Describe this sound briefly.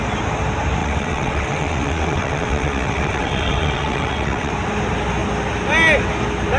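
Steady rumble of road traffic and running engines.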